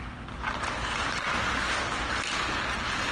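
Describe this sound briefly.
Hockey play: skates scraping across the playing surface, with sharp clacks of sticks hitting the puck.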